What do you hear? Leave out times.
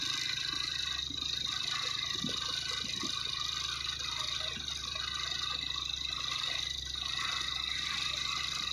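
Engine of a heavily loaded sugarcane truck labouring up a hill, a steady drone with a high whine over it, heard from close behind.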